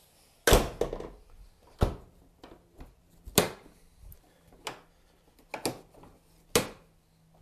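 A series of six hard knocks and thuds about a second or so apart. The first is the loudest and is followed by a short rattle.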